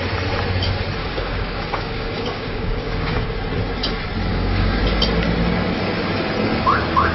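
Steady hiss and low rumble of distant city traffic, with a few faint clicks and three quick rising chirps near the end.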